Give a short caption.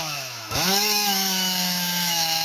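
Ported Husqvarna 95 cc two-stroke chainsaw (395XP) with a 36-inch bar bucking logs at full throttle.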